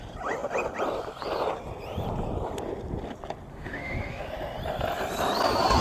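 Brushless electric motor of an Arrma Outcast 4S BLX RC truck whining as it is driven, its pitch rising and falling with the throttle, then climbing steadily for a couple of seconds near the end.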